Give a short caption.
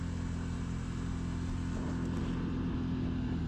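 ATV engine revving up and down in quick blips.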